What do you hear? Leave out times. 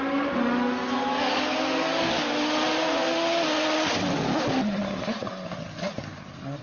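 Osella PA 2000 Turbo sports-prototype race car's turbocharged engine at full throttle up a winding hill-climb course. Its pitch rises steeply again and again as it runs through the gears, with short drops at each shift and lift for the corners.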